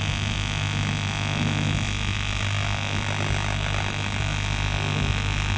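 AC TIG welding arc on porous aluminium-silicon cast alloy with 4043 filler rod being fed in: a steady buzzing hiss that cuts off abruptly near the end.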